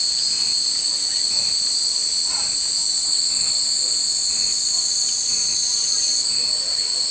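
A steady, loud, high-pitched drone of summer cicadas, with hanging metal wind chimes (fūrin) ringing faintly now and then.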